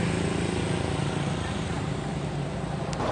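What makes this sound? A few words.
engine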